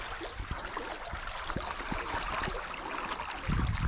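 Flowing stream water, a steady even hiss, with a few faint clicks and a low thump near the end.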